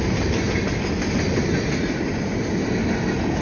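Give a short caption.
Freight cars of a long CSX train rolling past at speed: a loud, steady rumble of steel wheels on the rails.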